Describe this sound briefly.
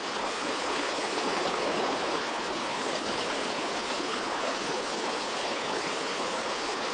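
The Upper Sacramento River rushing steadily through a rocky riffle, running high after rain.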